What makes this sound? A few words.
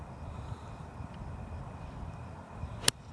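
golf club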